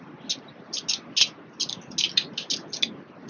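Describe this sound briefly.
Backyard birds calling.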